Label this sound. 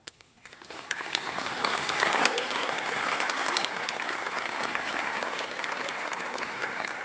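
applause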